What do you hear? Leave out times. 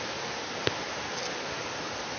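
Steady rushing of a rocky mountain river running over boulders.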